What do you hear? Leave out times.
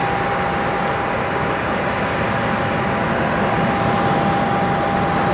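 Jet engines at low power across an airfield: a steady roar with a constant high whine held over it.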